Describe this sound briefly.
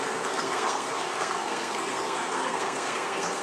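Steady background hiss with a faint low hum underneath, unchanging throughout, with no distinct events.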